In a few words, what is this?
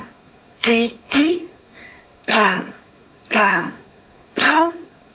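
ruler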